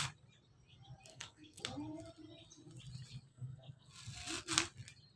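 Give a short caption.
Coconut husk fibre being torn and pulled off a sprouting coconut by hand, in a few short tearing bursts.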